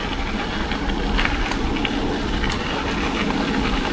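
Mountain bike tyres rolling over a gravel road: a steady crunching rumble with scattered sharp ticks of small stones.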